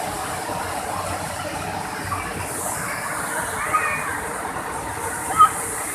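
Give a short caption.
Waterfall cascading over rocks: a steady rush of falling water.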